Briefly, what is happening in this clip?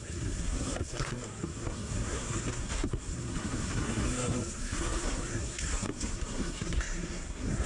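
Mountain bike riding fast down a dirt forest trail: wind buffeting the microphone, tyre noise on the dirt, and frequent knocks and rattles from the bike over bumps and roots.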